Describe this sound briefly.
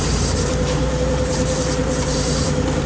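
Fishing boat's engine running steadily, a constant low drone with a rushing hiss over it, while gill nets are hauled aboard.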